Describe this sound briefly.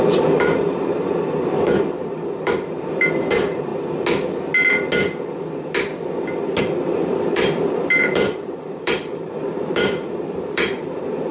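Two sledgehammers taking turns striking a hot Damascus billet on an anvil to forge-weld its layers.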